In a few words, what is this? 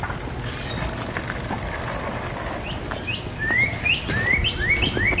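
bird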